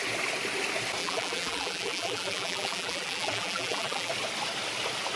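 A stream running steadily: an even, unbroken rush of water.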